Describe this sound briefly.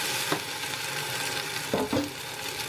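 Pork and vegetables sizzling in a hot saucepan as sauce is poured in.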